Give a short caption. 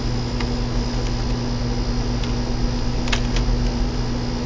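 Steady low hum throughout, with a few faint clicks and taps as a laptop's LCD screen panel is handled and lifted out of its lid.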